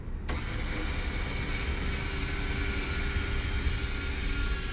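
Powered lift mechanism of a boat's hinged aft bench hatch lowering it over the technical compartment. It is a steady motor hum with a hiss that starts suddenly about half a second in.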